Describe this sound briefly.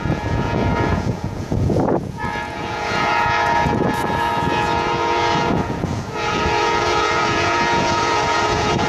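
A locomotive's air horn sounds several blasts as the train approaches, and the last long blast drops in pitch as the locomotive passes. The rumble and rail clatter of the train going by follow.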